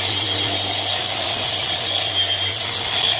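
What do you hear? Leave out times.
Random orbital sander running on a plexiglass (acrylic) sheet.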